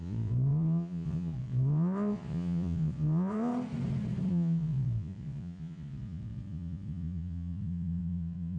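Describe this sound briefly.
2005 Nissan 350Z's 3.5-litre V6 running through an APEXi aftermarket exhaust, idling steadily.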